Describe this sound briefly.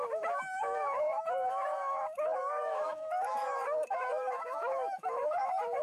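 A pack of rabbit beagles baying together, several hound voices overlapping with hardly a break: the hounds in full cry running a rabbit's track.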